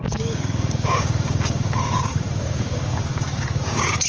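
Macaque monkeys squealing and screeching in a scuffle: short cries about one and two seconds in, and a harsher burst of screams near the end. Under them a steady low rumble starts suddenly just after the start and is the loudest sound.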